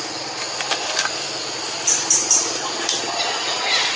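Forest ambience: a steady high hiss with a run of three short, high chirps about two seconds in, and a few sharp clicks, the loudest about three seconds in.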